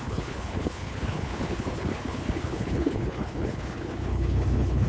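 Wind buffeting the microphone over a low motor rumble, with a steadier engine note coming in about four seconds in.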